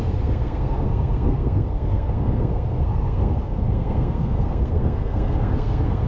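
Wind rumbling steadily over the microphone of a mountain biker's camera while riding, with a few faint rattles near the end.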